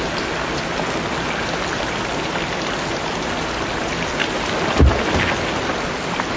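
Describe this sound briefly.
Steady rain falling.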